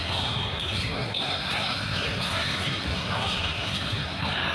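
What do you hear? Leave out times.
A basketball being dribbled and bouncing on a hardwood gym floor in live play, many sharp bounces scattered through, over indistinct chatter from players and spectators in a large, echoing gym.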